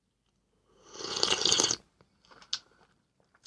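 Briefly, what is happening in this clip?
Close-up eating sounds of a man having soup from a spoon with bread.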